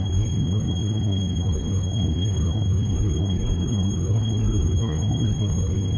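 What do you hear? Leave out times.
Steady low rumble of a container ship under way at sea, with a thin, constant high-pitched whine over it.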